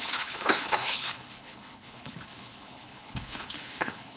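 Paper rustling for about a second and a half as a picture-book page is turned, then a few faint taps and a soft thump from handling the book.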